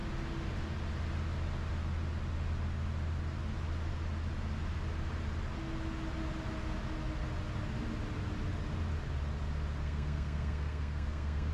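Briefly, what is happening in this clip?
Inside a city transit bus at road speed: a steady low drone from the engine and drivetrain over the hiss of tyres on a wet road.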